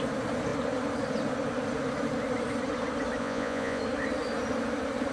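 Honeybees buzzing in a faint, steady hum around a hive box as the colony is left to crawl onto the comb by itself.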